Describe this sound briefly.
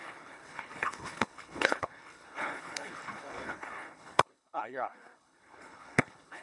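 A volleyball being struck by players' hands and forearms during a rally.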